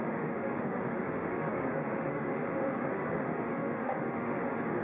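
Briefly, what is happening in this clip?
Cabin noise of an Airbus A319 in the climb after takeoff: its jet engines and the airflow make a steady rushing sound with a steady drone underneath.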